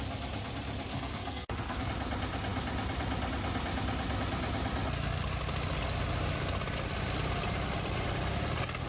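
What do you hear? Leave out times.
Mini tractor diesel engines running and working hard under load, the engine tone swelling and easing. The sound changes abruptly a few times.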